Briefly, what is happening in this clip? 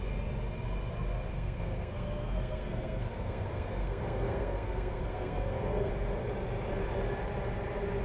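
Singapore MRT Circle Line train.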